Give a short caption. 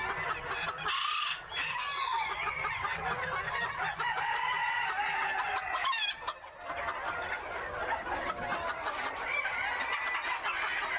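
A flock of Crele Old English Game Bantam chickens clucking and calling over one another without a break, with bantam roosters crowing a few times over the flock.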